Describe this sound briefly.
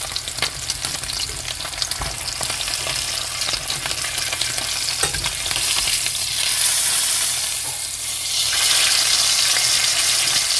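Thick bone-in steak searing in olive oil in a stainless steel frying pan.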